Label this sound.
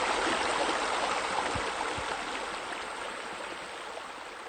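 running water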